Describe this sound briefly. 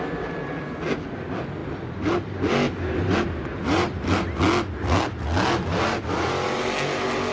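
Grave Digger monster truck's supercharged methanol big-block engine revving up and dropping back again and again as the truck is thrown around.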